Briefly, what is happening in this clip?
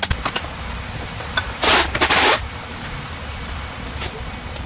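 Air impact wrench running the yoke nut down onto a Meritor differential thru shaft in short bursts.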